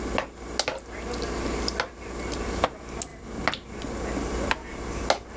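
A spatula stirring steak strips through simmering tomato sauce in an electric skillet: a steady bubbling hiss, with irregular knocks and scrapes as the spatula strikes the pan.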